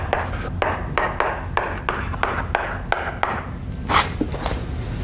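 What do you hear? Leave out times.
Chalk writing on a chalkboard.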